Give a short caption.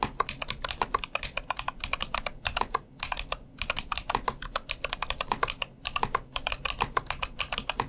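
Steady, fast typing on an NK65 mechanical keyboard fitted with 67g Zealios tactile switches, lubed and filmed, and INF Katakana keycaps: a dense run of key clacks.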